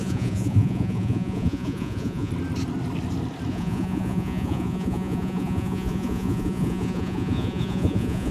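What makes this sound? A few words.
truck exhaust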